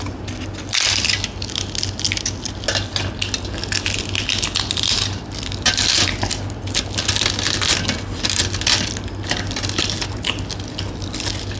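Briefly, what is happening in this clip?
Close-miked eating: a man chewing and biting puri and chicken curry eaten by hand.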